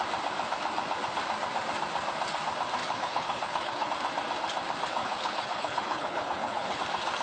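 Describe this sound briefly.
Concrete mixer running with its drum turning: a steady mechanical noise with a fast, even pulsing.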